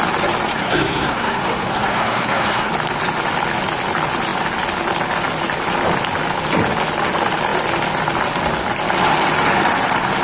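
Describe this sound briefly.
Chillies, tomatoes and fish bubbling and sizzling in oil and water in a wok, with scattered sharp pops.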